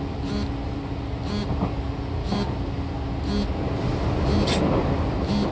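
Interior running noise of a Seibu 2000 series electric train: a steady hum with a constant low tone, a short click about once a second, and a rushing swell about three and a half to four and a half seconds in.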